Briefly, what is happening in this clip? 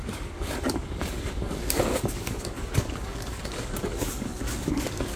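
Cardboard shipping box being handled and turned over in the hands: fingers rubbing and tapping against the cardboard and packing tape.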